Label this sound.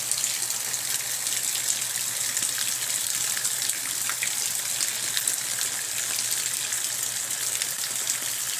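rain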